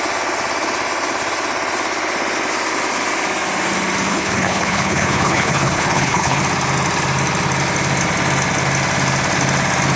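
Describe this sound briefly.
Rice-milling machinery running: a loud, steady mechanical din.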